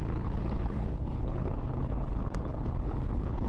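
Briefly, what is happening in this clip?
Harley-Davidson Street Bob 114's Milwaukee-Eight V-twin engine running steadily as the motorcycle is ridden.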